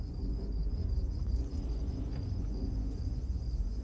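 Crickets chirping steadily in a night ambience, over a low, steady rumbling drone.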